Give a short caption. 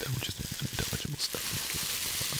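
Unintelligible ASMR whispering and low mumbling in a deep male voice close to the microphone, coming and going in short phrases, with scattered small mouth clicks.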